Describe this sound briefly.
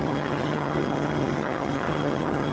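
Perun MSP-1550 Skat single-arbor multi-rip circular saw, with a 22 kW motor, running steadily as it rips thick plywood into strips: a constant drone with a low hum and a high whine. A few sharp knocks come through it.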